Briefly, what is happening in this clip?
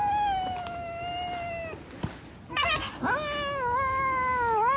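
An agitated cat yowling: three long, drawn-out yowls.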